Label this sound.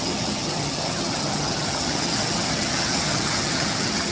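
ocean surf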